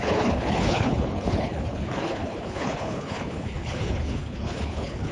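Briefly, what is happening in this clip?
Freight train of tank wagons rolling past close by, a steady noise of steel wheels running on the rails.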